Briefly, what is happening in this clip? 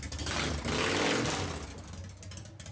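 Harley-Davidson 80 cubic inch Evolution V-twin motorcycle engine running on a road test, its pitch climbing and dropping several times as it is revved up through the gears.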